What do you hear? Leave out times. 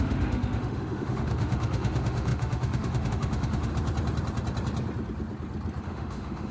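Engines of a small concrete mixer and its lift machine running steadily as concrete is mixed, tipped into the hoist bucket and lifted.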